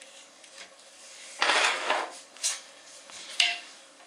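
A stuck porcelain toilet bowl being worked loose from the tile floor: a harsh scrape of hard material on hard material about one and a half seconds in, then two sharp clinks, the second with a brief ring.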